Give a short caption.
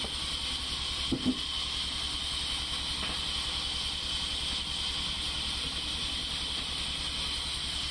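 Band sawmill running steadily.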